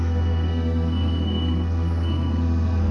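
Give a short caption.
Battery-electric Linde reach truck running as it drives.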